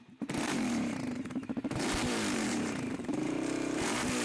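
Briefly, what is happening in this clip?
2001 Honda TRX400EX's single-cylinder four-stroke engine, breathing through a Pro Circuit T4 slip-on exhaust, being cranked cold on choke: two long spells of cranking.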